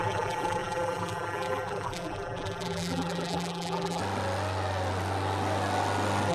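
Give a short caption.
Tractor diesel engines running flat out under heavy load as two tractors pull against each other in a tug-of-war: a steady, unbroken engine drone.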